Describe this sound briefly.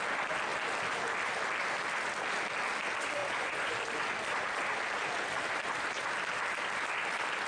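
Audience applauding steadily, a sustained round of clapping filling a concert hall.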